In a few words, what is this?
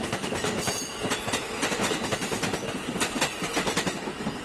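subway train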